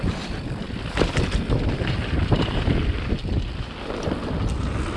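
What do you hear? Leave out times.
Wind buffeting the microphone of a chest-mounted camera during a fast ride: loud, gusting rumble with irregular rattles and knocks throughout.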